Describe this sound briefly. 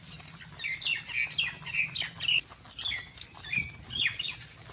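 Small birds chirping over and over, with occasional clicks and scrapes of a metal spoon against a steel wok as thick cooked jaggery is scraped out.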